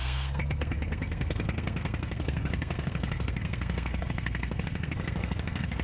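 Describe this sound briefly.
Truck-mounted borewell drilling rig starting up: a few loose knocks.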